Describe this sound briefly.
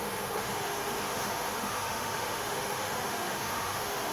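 A steady machine-like hum.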